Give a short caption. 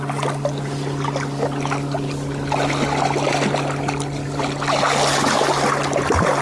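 A hooked blue catfish splashing at the surface beside a jon boat, with water slapping against the hull, under a steady low hum.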